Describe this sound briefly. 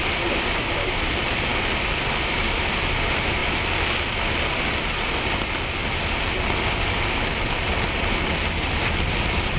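Heavy rain and wet-road tyre noise heard from inside a moving vehicle: a loud, steady wash of rain and spray over low road rumble.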